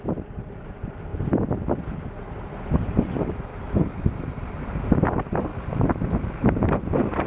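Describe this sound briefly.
International DT466 six-cylinder turbo diesel engine running as the S2500 floater truck drives across a field, with irregular loud spikes of noise over it.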